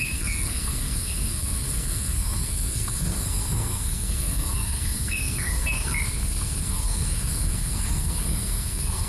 Beitou, Taipei - Park in the morning
The morning of the hill park, Birdsong, Sony PCM D50 + Soundman OKM II